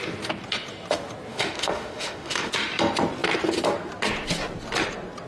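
Quick, irregular wooden clacks of chess pieces and sticks on a wooden chessboard, imitating a speed chess game played in real time. A few clacks are louder than the rest, and they thin out near the end.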